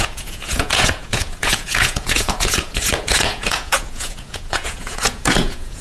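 A deck of tarot cards being shuffled and handled by hand: a run of irregular soft card clicks and flicks.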